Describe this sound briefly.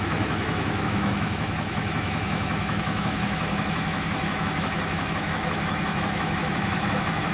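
Front-loading washing machine in its spin cycle: the steady hum of the motor and turning drum, running smoothly without fault.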